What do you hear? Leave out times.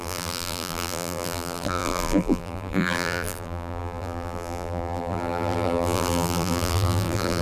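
Street traffic noise.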